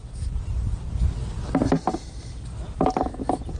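Hard carp-bait boilies snapped apart by hand: two clusters of short, sharp cracks, about two seconds in and again about three seconds in.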